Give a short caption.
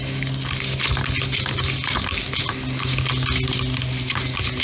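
Steel chainring bolts being turned in with a T30 Torx socket on an extension: scattered small metal clicks and scrapes, with paper towel crinkling under the crank, over a steady low hum.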